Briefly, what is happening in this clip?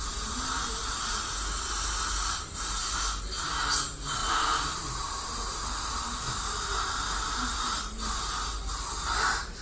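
Ultrasonic dental scaler running against the teeth with its water spray: a steady hiss that cuts out briefly several times.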